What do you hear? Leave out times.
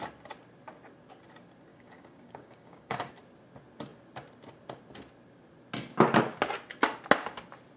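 Scattered light clicks and ticks of a hand screwdriver working screws out of a plastic desk phone's housing.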